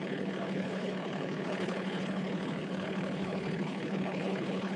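Small utility vehicle's engine running with a steady, even hum as it drives slowly across grass.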